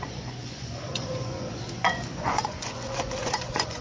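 Peeled ripe mango being grated on a stainless steel box grater standing in a ceramic bowl: irregular metallic scrapes and clicks, with the grater clinking against the bowl.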